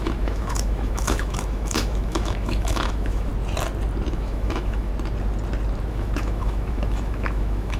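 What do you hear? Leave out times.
Close-up chewing and biting of food.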